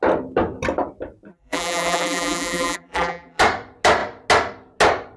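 Sharp metal-on-metal hammer blows on a car door hinge: a quick flurry of six strikes, then steady strikes about two a second. Between them a pneumatic air ratchet runs for about a second.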